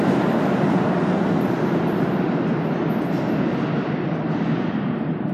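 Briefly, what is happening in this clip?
New York City subway train running along the station track.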